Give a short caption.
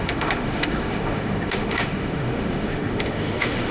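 Irregular light clicks and taps of hard plastic and a small screwdriver as a helmet visor's pivot kit is fitted and screwed back onto the shell.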